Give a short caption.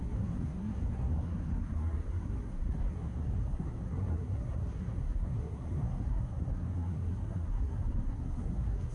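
Steady low rumble of outdoor background noise.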